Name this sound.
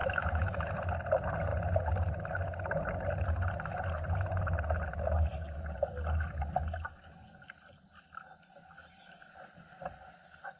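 water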